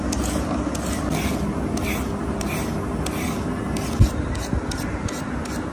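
Vegetable peeler scraping the skin off raw carrots in short, repeated strokes, about two a second, with one dull thump about four seconds in.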